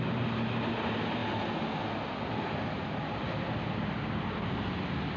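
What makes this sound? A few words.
bus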